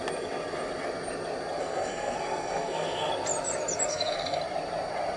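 G-scale model ALCO diesel locomotive and its train rolling slowly along the garden-railway track, a steady rumble. A small bird chirps briefly a little over halfway through.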